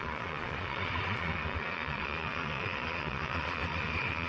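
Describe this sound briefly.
Airbus A380 jet engines.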